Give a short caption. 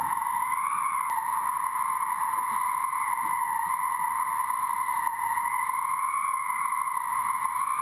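Steady whistling hum of the kite lines and line-mounted camera in strong wind, one pitch with an overtone that wavers slightly, over rushing wind noise.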